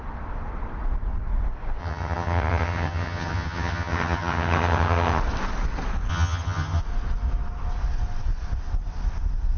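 Airbus A320 jet engines at taxi power as the airliner rolls past, a rushing hiss that swells to its loudest about halfway through and then eases as it moves away. Wind buffets the microphone with a low rumble.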